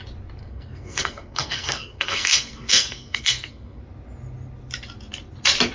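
Metal clicks and scraping as a low-mass bolt carrier group is slid by hand into an AR-15 upper receiver, with the sharpest clicks about two and a half seconds in and a quick cluster near the end.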